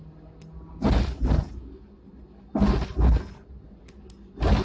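Hong Kong tram's steel wheels clacking over rail joints as it runs along street track, heard from inside the car: three pairs of loud clacks, the two in each pair about half a second apart and the pairs coming about every two seconds, over a low steady hum from the running tram.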